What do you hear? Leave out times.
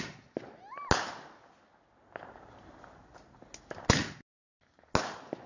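Consumer aerial fireworks firing a run of about seven sharp bangs at irregular intervals.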